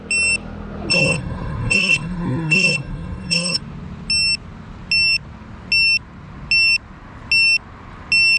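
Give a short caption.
FPV quadcopter's motors whining with a slightly wavering pitch.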